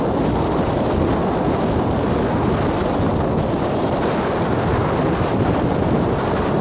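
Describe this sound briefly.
Wind blowing across the microphone, a steady rushing noise with no clear breaks.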